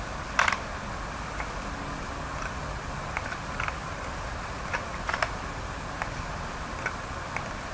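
Computer mouse clicking irregularly, about a dozen light clicks, the sharpest about half a second in, over a steady low background hum.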